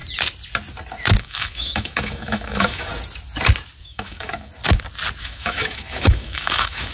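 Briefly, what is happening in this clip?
A metal digging blade chopping into packed soil around a wild bamboo shoot.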